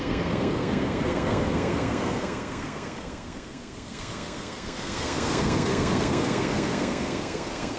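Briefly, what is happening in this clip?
Sea waves breaking on the shore and washing back.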